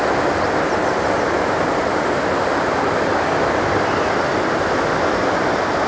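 Water rushing steadily over a small stone weir on a brook.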